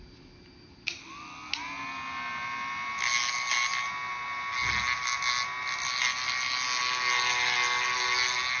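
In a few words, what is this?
rotary tool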